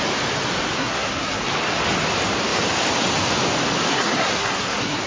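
Ocean surf breaking and washing up onto a sandy beach, a steady rush of wave noise.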